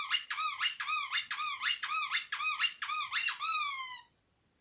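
A small rubber bath-toy train being squeezed over and over, its squeaker giving about a dozen quick squeaks, roughly three a second. The last squeak is longer and falls in pitch, and they stop about four seconds in.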